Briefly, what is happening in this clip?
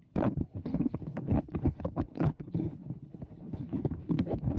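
A long string of knocks, thumps and rubbing from a phone camera being handled, swung about and set down, with a child's wordless vocal sounds among them.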